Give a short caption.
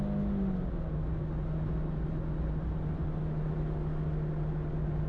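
Honda K-series four-cylinder engine heard from inside the cabin of a Civic at track pace.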